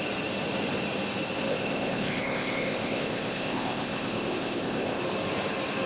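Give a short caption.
TOS WFQ 80 NC A horizontal boring machine running.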